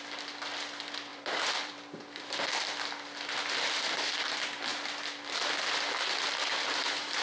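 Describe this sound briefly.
Clear plastic vacuum-bag film crinkling and crackling in irregular bursts as it is peeled and pulled off a composite layup by hand.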